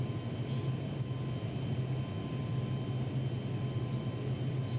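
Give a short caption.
Cabin noise of a high-wing airliner with its engines running steadily while it stands almost still: an even drone with a strong low hum and a thin steady whine above it.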